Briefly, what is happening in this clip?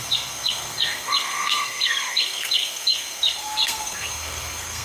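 Countryside ambience.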